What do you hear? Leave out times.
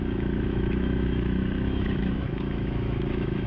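Single-cylinder dual-sport motorcycle engine running steadily under way.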